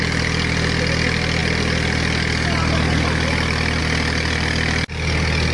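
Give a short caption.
Tractor-driven rice sheller machine running steadily as paddy is milled: a steady engine hum under a hiss of grain streaming through the machine.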